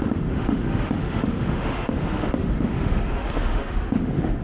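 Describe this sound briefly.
Fireworks going off: a dense, continuous crackle of rapid pops, with a few louder bangs scattered through.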